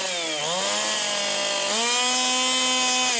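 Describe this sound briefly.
Stihl 066 Magnum two-stroke chainsaw, ported for a West Coast build with raised compression and enlarged ports, running through an open buckshot muffler.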